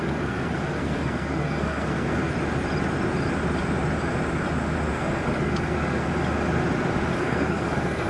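Steady road noise of a car driving at about 20 miles an hour, heard from inside the cabin: engine and tyre noise with a low hum.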